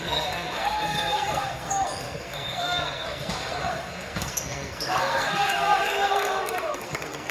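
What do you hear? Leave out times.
Volleyball being struck and bouncing on a hardwood gym floor, with players' short shouted calls at intervals.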